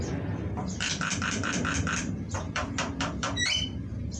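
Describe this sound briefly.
Javan mynas calling: rapid runs of dry clicking notes.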